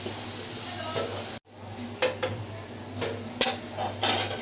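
A steel slotted spoon knocking and clinking against a frying pan and a steel plate while fried dough pieces are lifted out of hot oil, over a low steady sizzle. After a sudden break about one and a half seconds in come several sharp clicks and knocks, the loudest a little past halfway.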